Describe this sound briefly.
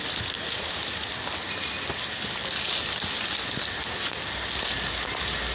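Footsteps on gritty asphalt over steady street background noise, with a few sharp clicks.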